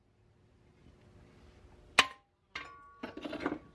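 Hand pop-rivet gun setting an aluminium pop rivet through a steel helmet shell: one sharp metallic snap with a brief ring about two seconds in, as the rivet sets. It is followed by a second of clattering and rattling from handling the tool and parts.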